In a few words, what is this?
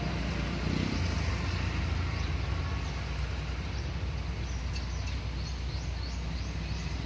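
engine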